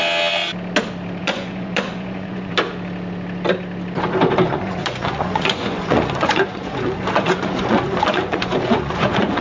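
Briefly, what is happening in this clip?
Metal tools working in a car's engine bay.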